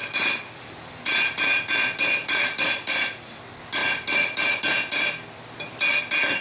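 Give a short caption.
A hand hammer strikes the hot rim of a bell forged from a steel cylinder tank over the anvil horn, flaring the rim outward.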